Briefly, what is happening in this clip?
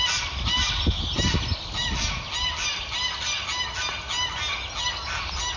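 Birds calling over and over in short, repeated calls, several overlapping.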